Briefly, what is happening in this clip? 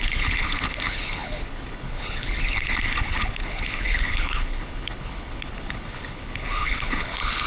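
Water slapping and sloshing against a kayak's plastic hull, with scattered clicks and knocks of gear being handled.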